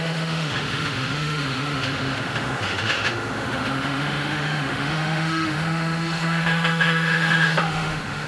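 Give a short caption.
Stepper motors of a homemade XY table running slowly, a steady humming whine that shifts between a few pitches as the carriages travel along their metal rails.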